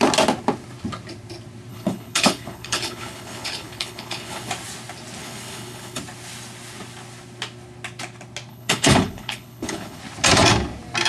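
Someone moving about a small office: a coat rustling as it is pulled on and scattered knocks, then two louder bangs near the end from a door being handled.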